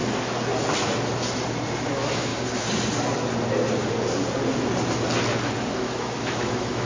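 Steady hiss with a low electrical hum in a lecture room, broken by a few brief faint scrapes.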